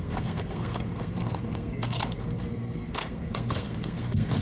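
Scissors snipping coffee-filter paper, heard as a few faint, sharp clicks, mostly in the second half.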